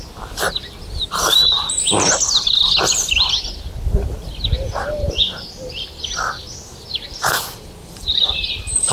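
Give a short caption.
Staffordshire bull terrier puppy and schipperke play-fighting, giving a couple of short dog vocalisations.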